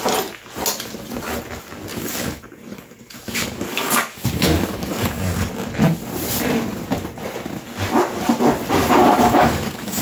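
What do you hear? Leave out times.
A vinyl seat cover being stretched and worked by hand over a truck seat: irregular rustling, creaking and clicks.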